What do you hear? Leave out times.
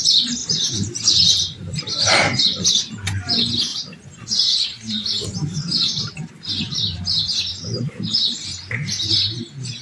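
Small birds chirping busily, short high chirps following one another with hardly a pause.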